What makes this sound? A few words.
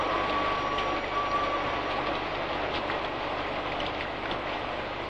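rain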